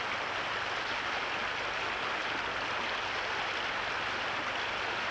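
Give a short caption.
Water rushing steadily from hydraulic mining jets: a loud, constant hiss of spray and pouring water.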